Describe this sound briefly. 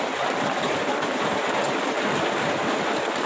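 Steady rain falling, an even hiss of drops.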